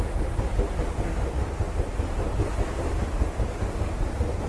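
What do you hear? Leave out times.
Wind buffeting the microphone on the deck of the paddle steamer Waverley under way: a steady low rumble with an even hiss over it.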